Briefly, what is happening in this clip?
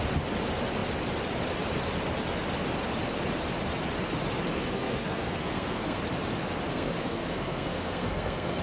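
Creek water rushing over rocky rapids: a steady, unbroken rush.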